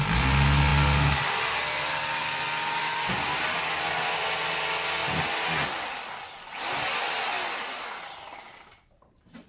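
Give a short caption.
Corded DeWalt power drill boring into a crumbly plaster wall.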